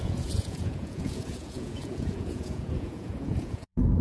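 Wind buffeting a phone microphone outdoors: an uneven low rumble that cuts out briefly near the end.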